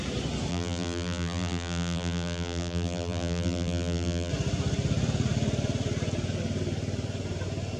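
A motor vehicle's engine running close by, with a fast low pulsing, growing louder to a peak about five seconds in and then easing off.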